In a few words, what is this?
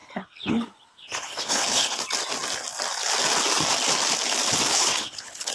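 plastic wrapping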